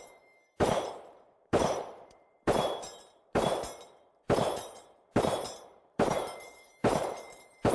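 Ruger MAX-9 9mm pistol fired in a steady string of nine shots, about one a second. Each shot is followed by a brief metallic ring as the bullet strikes the steel target.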